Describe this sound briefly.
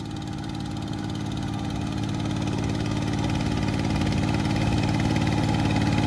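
Kubota two-wheel walking tractor's single-cylinder diesel engine running steadily under load while plowing a flooded rice paddy.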